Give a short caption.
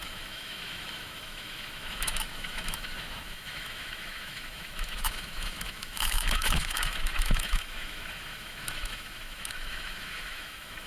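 Mountain bike descending a dry dirt trail, heard from a helmet camera.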